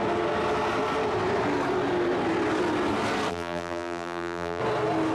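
Several dirt-track race trucks' engines running hard around the oval at once, their pitches overlapping and drifting up and down.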